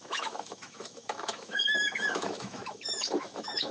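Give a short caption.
Rustling and clicking of belongings being handled and packed into a hard-shell suitcase and a backpack, irregular and continuous.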